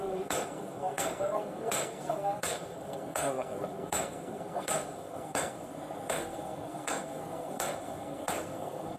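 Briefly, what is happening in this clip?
Hand hammer forging a golok blade of bearing steel on an anvil.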